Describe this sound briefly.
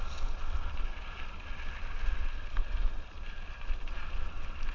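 Wind buffeting a helmet-mounted camera's microphone over the tyre noise of a Scott Aspect 770 mountain bike rolling down a dirt trail and onto pavement.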